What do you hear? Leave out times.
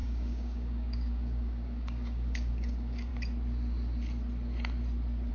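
Carving knife whittling a small piece of wood by hand.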